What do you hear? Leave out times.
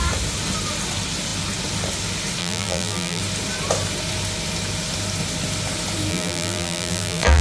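Sliced onions and peppers sizzling in a frying pan while a wooden spatula stirs them, with occasional knocks of the spatula against the pan.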